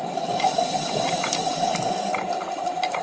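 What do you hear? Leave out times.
Scuba regulator breathing heard underwater.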